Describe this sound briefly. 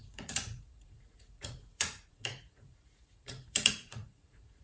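Turbo decoder pick working inside a JUWEL 4x4 double-bit safe lock.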